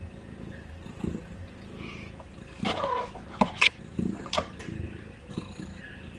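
A day-old kitten gives two short, high, squeaky mews, one about two and a half seconds in and one near the end. There are a couple of sharp little clicks of movement between them.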